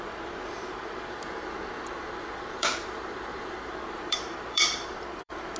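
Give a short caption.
A spoon tapping and scraping against a glass food container and a pot as raw chicken pieces are pushed into the pot.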